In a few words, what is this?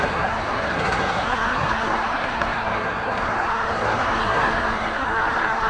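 outdoor ambience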